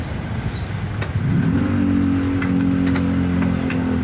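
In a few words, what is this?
hand tools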